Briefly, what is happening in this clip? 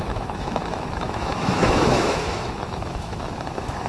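Small waves breaking and washing up a sandy beach over a steady rush of surf.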